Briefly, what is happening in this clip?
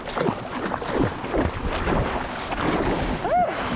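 Seawater moving and wind blowing on the microphone out in the surf, a rough, steady noise.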